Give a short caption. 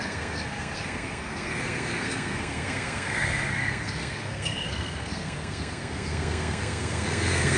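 Outdoor street ambience.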